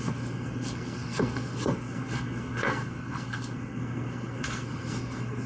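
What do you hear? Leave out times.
Large kitchen knife cutting down through a watermelon half, rind and flesh, and knocking on the cutting board: about eight sharp knocks at uneven intervals.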